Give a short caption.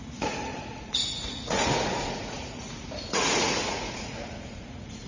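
Badminton rackets hitting a shuttlecock in a doubles rally.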